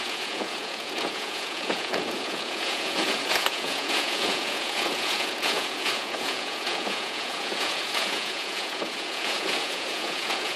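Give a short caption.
Heavy typhoon rain hitting a car's roof and windshield, heard from inside the cabin: a dense, steady patter of countless drops.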